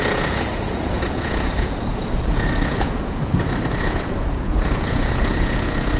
Altstadt-Nord, Köln, Deutschland - Bauarbeiten an der Kölner Oper / Construction work at the Cologne Opera
Zwei Arbeiter stemmen mit Elektromeißeln Klinker von der Fassade, Autos fahren vorbei. / Two workers lift with electric chisels clinker from the facade, cars pass.
Köln, Germany, 22 May 2015